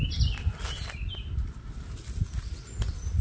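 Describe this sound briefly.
Songbirds singing repeated trilled phrases over the irregular crackle and pop of a wood fire burning in a folding stainless-steel camp stove, with a low rumble underneath.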